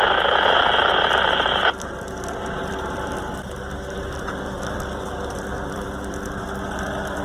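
A burning pickup truck crackling and popping loudly for about two seconds. The sound then cuts to a quieter steady engine hum with fainter crackling from the burning brush.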